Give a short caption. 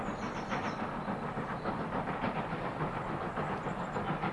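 Three USATC S160 2-8-0 steam locomotives working a train together, heard from afar. Their exhaust beats blur into a continuous chuffing along with the rumble of the train. Birds chirp faintly over it.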